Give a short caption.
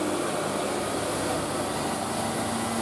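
Heavy diesel trucks climbing past, engines running hard under load.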